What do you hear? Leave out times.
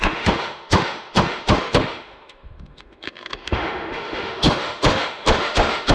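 Rapid string of pistol shots, mostly fired in quick pairs.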